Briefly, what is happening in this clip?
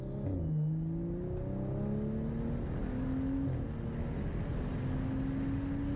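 BMW F30 3 Series engine accelerating hard.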